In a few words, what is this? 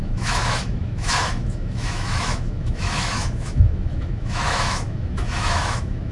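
dog brush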